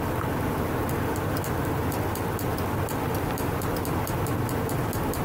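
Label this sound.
clicks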